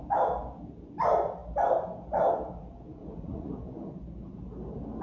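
A dog barking: four barks in the first two and a half seconds, a pause, then one more bark near the end.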